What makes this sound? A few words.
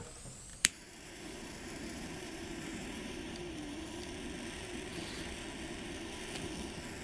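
lighter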